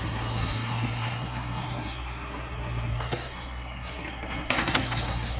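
Heavy construction equipment's engine idling with a steady low hum, while small birds chirp repeatedly. A brief clatter comes near the end.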